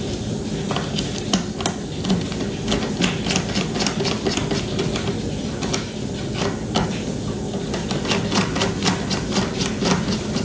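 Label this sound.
wire handling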